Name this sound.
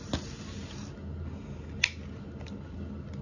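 packaging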